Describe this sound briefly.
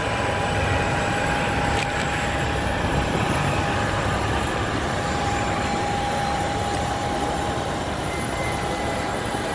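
Boeing 737-800's CFM56 turbofan engines at idle as the jet taxis in: a steady whine over an even jet rush.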